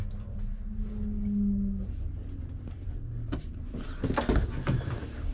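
Knocks and bumps of someone moving about inside a small fibreglass boat hull, with a low rumble of handheld camera handling. A short low hum sounds about half a second in, and the loudest knocks come near the middle and a little later.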